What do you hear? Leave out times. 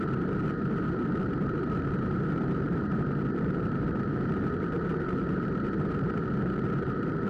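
Bicycle disc brake squealing steadily at one high pitch under light, partial braking on a descent, over the rushing of its semi-metallic brake pads, carried loudly through the camera mount. The squeal is put down to the Centerlock rotor mounting.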